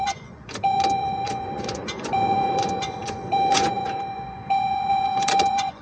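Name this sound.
car chime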